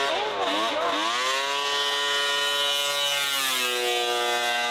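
Unmuffled Polaris XCR triple-cylinder two-stroke snowmobile engine, fitted to a quad, running hard at full throttle. Its pitch climbs steeply as it accelerates, holds high, then drops about three and a half seconds in as the machine passes by.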